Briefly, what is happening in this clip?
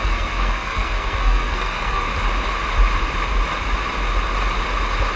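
Steady rush of the flooded Sandusky River's whitewater rapids.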